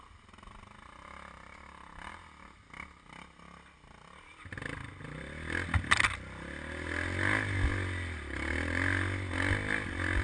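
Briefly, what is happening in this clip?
Dirt bike engine heard on board, revving up and down over and over as the bike works up a rutted dirt trail, with clatter and sharp knocks from the bike over the ruts.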